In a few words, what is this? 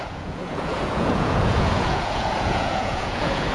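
waves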